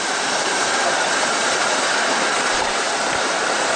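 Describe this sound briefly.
Narrow-gauge steam locomotive hissing as steam vents from its cylinder drain cocks.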